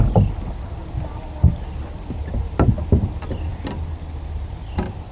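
Scattered knocks and thumps on a small fishing boat's deck as a person moves about and handles gear, about six in all, the sharpest about one and a half seconds in, over a steady low rumble.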